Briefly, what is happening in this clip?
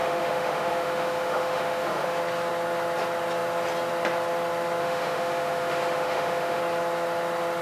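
Steady hum running throughout.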